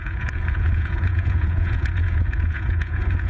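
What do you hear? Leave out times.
Steady low rumble of ride vibration and wind noise, picked up through a GoPro Hero 2 mounted on a moving bicycle's seat post.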